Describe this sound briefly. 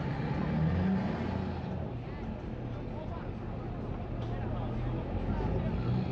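Ford pickup truck engine revving in surges as its rear wheels spin without traction on the boat ramp.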